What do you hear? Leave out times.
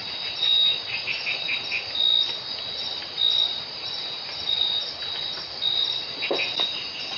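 Crickets and other night insects of the tropical forest.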